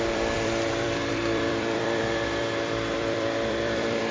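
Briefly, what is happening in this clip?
Electrolux Turbo 2 upright vacuum cleaner running steadily after reassembly, working and sounding really well.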